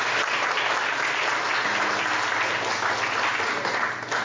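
Congregation applauding: many hands clapping together, dying away near the end.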